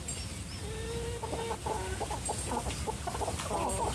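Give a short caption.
Free-range chickens clucking as they forage.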